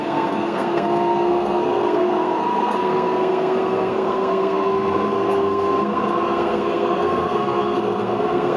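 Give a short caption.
Keihan 10000 series car 10101's IGBT-VVVF inverter and traction motors accelerating away from a standstill, heard from inside the car.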